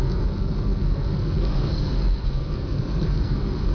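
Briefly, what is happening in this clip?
Steady low rumble of a car driving along a paved road, engine and tyre noise heard from inside the car, with a few faint clicks.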